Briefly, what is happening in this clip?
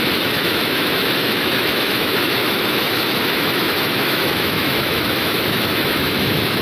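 Floodwater pouring through the open spillway gates of a river dam, a loud, steady rush of churning water.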